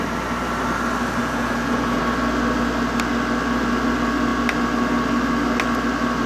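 Window air conditioner running with a steady hum and hiss. A few short clicks stand out, the sharpest about four and a half and five and a half seconds in.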